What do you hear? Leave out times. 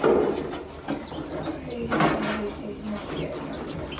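Broody hen in a metal nest box clucking and growling as a gloved hand reaches under her for her eggs.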